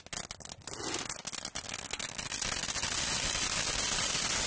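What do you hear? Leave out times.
A heap of category 1 and 2 consumer fireworks going off on the ground. It starts with scattered rapid firecracker bangs.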